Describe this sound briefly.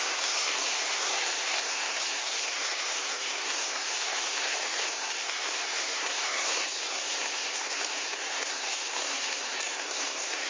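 Large audience applauding.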